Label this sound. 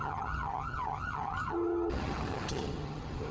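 ambulance siren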